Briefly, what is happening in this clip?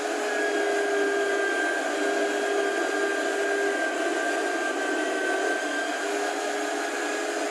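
Homemade drill press's electric motor running at high speed with a steady whine while its bit bores into a wooden block.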